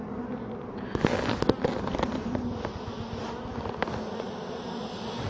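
Honeybees buzzing over an open hive in a steady hum, with scattered sharp clicks and knocks, the loudest clustered about a second in and again near the end.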